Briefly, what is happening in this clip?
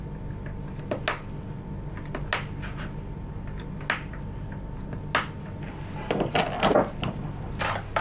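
Irregular sharp clicks and short bouts of light plastic clatter from lab items being handled on a bench, over a steady low hum of lab equipment.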